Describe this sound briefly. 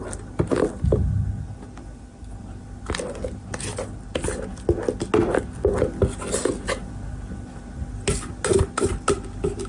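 Scattered taps, knocks and scrapes of a spatula and stainless steel bowls as stiff meringue is scooped out of the mixing bowl onto the almond flour and cocoa mixture, the hand mixer already switched off.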